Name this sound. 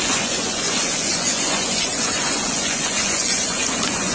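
lava flow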